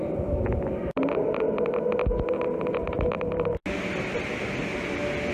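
Echoing church-interior background: indistinct noise of people moving about, with many small clicks and knocks. It breaks off abruptly twice, and from about two-thirds of the way in it turns into a steadier hiss.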